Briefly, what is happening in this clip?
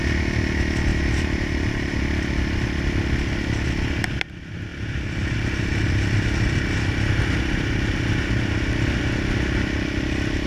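Dual-sport motorcycle engine running steadily at cruising speed. The engine note eases down a little.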